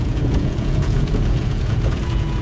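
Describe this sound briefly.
A car driving on a rain-wet road: a steady low rumble of engine and road noise, with an even hiss of tyres on the wet surface.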